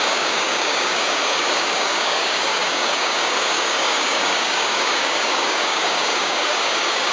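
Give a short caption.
Whitewater rapids of a rocky river rushing steadily.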